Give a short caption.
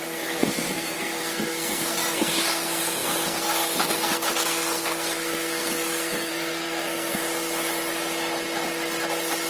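Compressed-air spray gun hissing steadily as it sprays finish onto a wooden tabletop, over a steady low hum.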